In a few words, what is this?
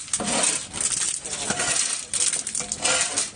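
hull scraping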